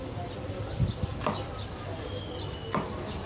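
Large kitchen knife chopping through green bell pepper onto a wooden cutting board: two sharp chops about one and a half seconds apart, with a softer knock just before the first.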